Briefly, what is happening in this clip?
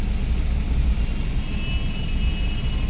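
Steady low rumble of a car's engine and road noise heard from inside the cabin as the car moves slowly in a traffic queue.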